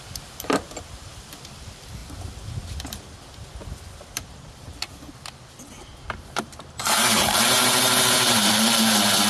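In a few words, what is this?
electric ratchet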